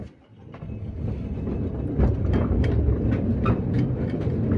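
Mancha electric mine locomotive pulling away along mine rails: a short clunk at the start, then a low rumble of the wheels on the track that builds over the first couple of seconds and runs on steadily, with scattered clicks. The drive motor itself is nearly silent.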